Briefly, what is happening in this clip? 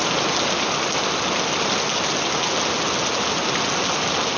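Heavy rain falling: a steady, even hiss with scattered sharp ticks of drops striking close by.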